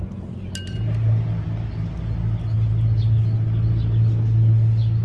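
A steady low engine hum that grows louder about half a second in and holds, with a single ringing metallic clink just before it swells and a few faint bird chirps above.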